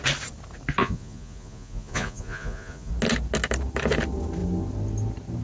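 Plastic Lego bricks being handled and pressed together on a tabletop: scattered sharp clicks and small clatters, the loudest about three seconds in.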